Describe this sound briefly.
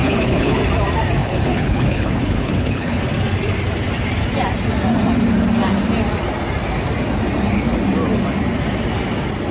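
Outdoor walking ambience: indistinct voices of people passing by over a steady low rumble, with footsteps on pavement.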